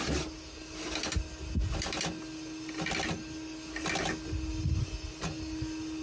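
Clear plastic lid of a Lacron sand filter being turned down onto its threads by hand, scraping in short strokes about once a second. A steady low hum runs underneath.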